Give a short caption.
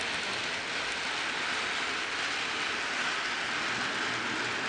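HO scale model freight hopper cars rolling past on the track, their small wheels making a steady hiss on the rails.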